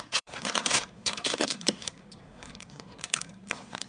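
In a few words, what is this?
wrapping paper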